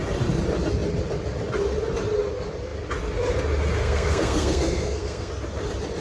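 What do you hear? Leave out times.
Freight train cars carrying open-top containers rolling past close by. Their steel wheels make a steady rumble on the rails, with a wavering ring and a few scattered clicks.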